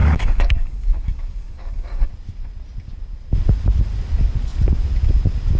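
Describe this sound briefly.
Car engine idling, heard from inside the cabin as a steady low hum.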